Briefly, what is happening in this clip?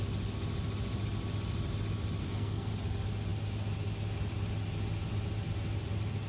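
Small helicopter's engine and rotors heard from inside the cabin in flight.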